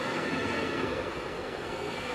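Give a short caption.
An electric locomotive and its intercity passenger coaches roll slowly into the station.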